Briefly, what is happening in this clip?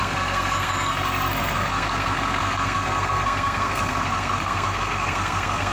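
School bus's diesel engine idling steadily: a low, evenly pulsing rumble with a faint steady whine above it.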